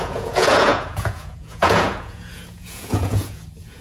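Tools being shifted about in a cardboard box: four clunks and rattles, the loudest about two-thirds of a second in, as a corded electric sander is pulled out from among other tools and cords.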